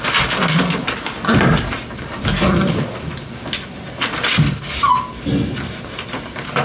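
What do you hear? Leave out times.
Five-week-old Dogo Argentino puppies scuffling and playing, with a few short squeaky yips and whimpers among the rustling.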